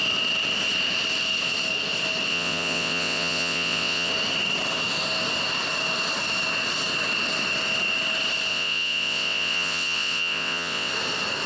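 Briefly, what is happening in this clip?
F-16 fighter jets' engines idling together: a steady high whine over a loud rushing hiss.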